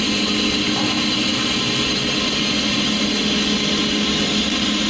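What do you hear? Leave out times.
TIG welding arc on steel with filler rod being fed, filling low spots along the welded edges of a chassis.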